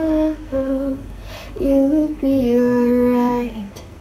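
A woman's voice singing unaccompanied, holding about four long notes with short breaths between them. The last and longest note slides down in pitch and stops just before the end.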